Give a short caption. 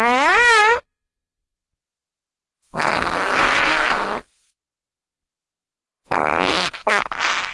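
A string of about fifteen short fart sounds, each cut off into dead silence before the next, some sliding up or down in pitch.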